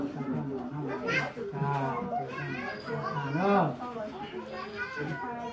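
Several people talking over one another in a crowded room, voices rising and overlapping throughout.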